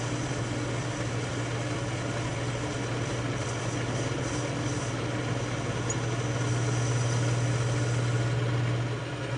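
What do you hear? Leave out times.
Metal lathe running steadily while a carbide insert turns down a 360 free-machining brass part, with a steady low motor hum.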